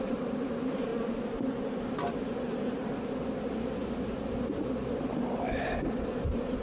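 Honeybee colony humming steadily from an opened hive, with a few faint clicks mixed in.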